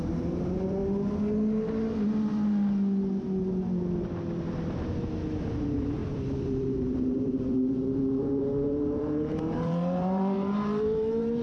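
Bajaj Dominar 400's single-cylinder engine running under way, its note rising and falling several times as the throttle opens and closes.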